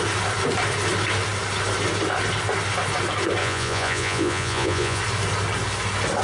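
Kitchen knife slicing a tomato on a wooden cutting board: about ten soft, irregular taps of the blade on the board, the sharpest a little past halfway. Behind it, a steady faint hiss from the pan of duck sizzling.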